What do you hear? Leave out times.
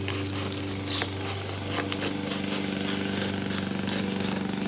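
A cardboard shipping box being cut open down its side.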